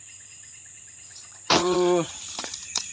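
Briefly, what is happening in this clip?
Insects chirping.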